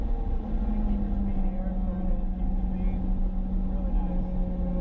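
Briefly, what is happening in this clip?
Acura RSX Type-S's K20 four-cylinder engine heard from inside the cabin at speed on track.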